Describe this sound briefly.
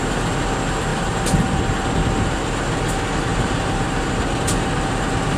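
Steady rumble of diesel locomotives on a coal train close by.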